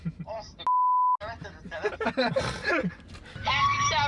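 A single steady high-pitched beep lasting about half a second, a little under a second in, with the speech muted beneath it: an edited-in censor bleep covering a spoken word. Talking resumes right after it.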